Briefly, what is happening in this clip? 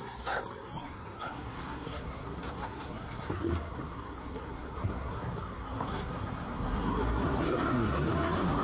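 Diesel garbage truck engine revving hard over several long pulls.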